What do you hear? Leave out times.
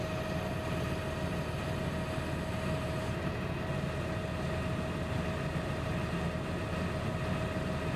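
Fendt 936 Vario tractor's six-cylinder diesel running at low speed while it manoeuvres.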